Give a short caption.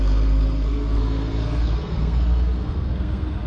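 City street traffic: car engines running and passing over a steady low rumble.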